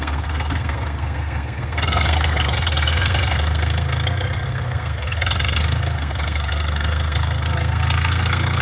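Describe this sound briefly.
Tractor's diesel engine running loud and steady as it drives along, heard close up from the driver's seat.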